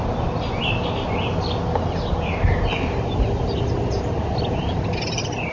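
House sparrows chirping: many short, high chirps one after another, over a steady low background rumble that drops away near the end.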